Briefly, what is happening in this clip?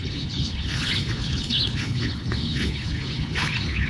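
Small birds chirping now and then in short high notes over a low steady rumble.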